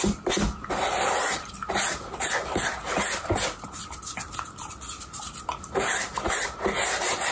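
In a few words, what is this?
comb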